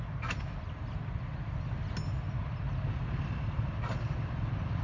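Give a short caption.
Distant diesel locomotive approaching: a low steady rumble that grows slowly louder. A few sharp metallic clicks and clinks stand out over it.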